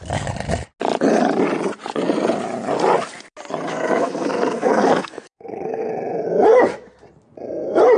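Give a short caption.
Dog growling: a run of separate growl recordings joined one after another, each starting and stopping abruptly.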